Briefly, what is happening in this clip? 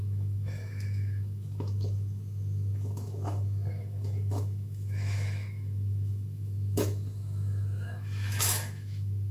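Small clicks and scrapes of a knife and hands working a rabbit carcass on a marble counter.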